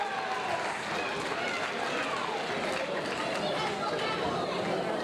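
Crowd noise in a hall: many voices talking and calling out at once, steady, with no single voice standing out.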